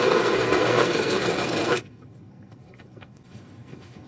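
Drill press running with a Forstner bit boring into a wood blank: a steady motor tone under a rasping cutting noise, lasting about two seconds before it stops suddenly.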